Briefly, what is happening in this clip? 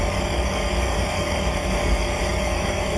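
Light aircraft's engine and propeller droning steadily in level cruise, with one constant hum over a low rush.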